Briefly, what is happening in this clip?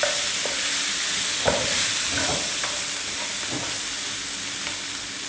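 Shrimp sizzling in a hot nonstick pan while a wooden spoon stirs them, with a handful of short knocks and scrapes of the spoon against the pan.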